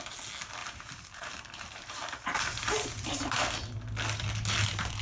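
Crinkling and crackling of a foil mystery bag being pulled and torn open by hand, growing louder and busier about two seconds in.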